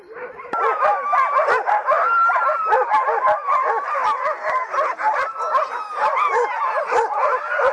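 A team of harnessed sled dogs barking and yelping together in a dense, continuous chorus, the clamour of a team eager to run, starting up sharply just under a second in.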